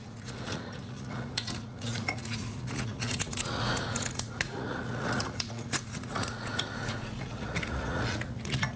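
Irregular light clicks, taps and rustles of wires and plastic parts being handled and fitted into a headlight assembly, over a steady low hum.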